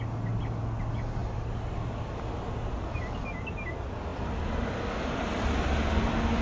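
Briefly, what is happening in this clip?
Airbus A320's IAE V2500 turbofan engines on final approach.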